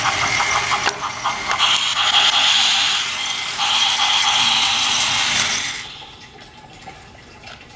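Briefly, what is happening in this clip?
Battery-powered Trackmaster motorized toy train engine (Spencer) running on plastic track: an electric motor whir with rapid, even rattling clicks from its gears and wheels.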